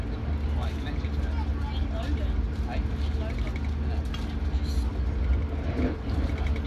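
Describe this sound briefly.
Inside the carriage of a moving diesel passenger train: a steady low rumble from the engines and wheels on the track.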